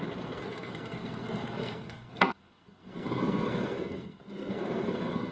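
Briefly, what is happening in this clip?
Linear ball-bearing blocks of a heavy aluminium CNC gantry rolling along fully supported round steel rails as the gantry is pushed back and forth by hand.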